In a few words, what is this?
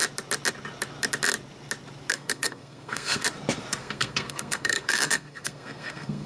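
inspection camera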